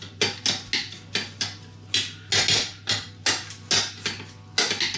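A metal utensil knocking against a stainless steel saucepan while potatoes are being mashed in it: a string of sharp, irregular clacks, two or three a second.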